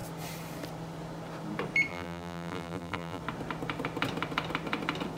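Electric range's touch control panel: a short high beep near the start and another just under two seconds in as keys are pressed, then a quick run of light clicks as the + key is tapped over and over to raise the oven temperature. A faint steady low hum runs underneath.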